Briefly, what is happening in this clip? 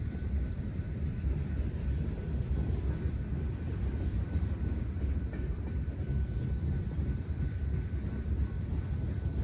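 BNSF freight train's cars rolling past: a steady, loud rumble of steel wheels on rail with a rapid clickety-clack, and a faint steady high tone above it.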